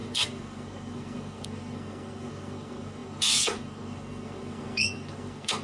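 Caged lorikeet screeching: the last two of a quick run of short sharp screeches, a longer harsh screech about three and a half seconds in, then a short higher call and one last sharp screech near the end.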